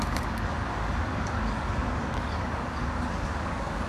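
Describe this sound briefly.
Steady outdoor background noise: a low rumble and an even hiss.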